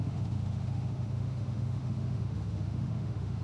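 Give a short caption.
Harley-Davidson Sportster 1200's air-cooled V-twin idling steadily through Screamin' Eagle exhausts.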